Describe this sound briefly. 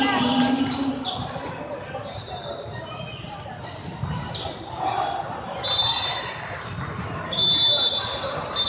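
Indoor volleyball rally in a large, echoing hall: a serve and the ball being struck and passed, sharp impacts, with players' footwork on the court and voices calling out.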